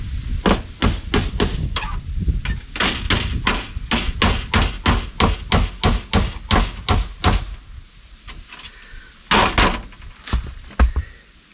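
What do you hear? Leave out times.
Claw hammer striking brown sheet-metal roof flashing.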